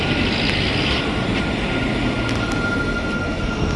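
Electric low-floor tram passing at close range: a steady rumble of steel wheels on rail with a thin, steady whine over it from its electric drive.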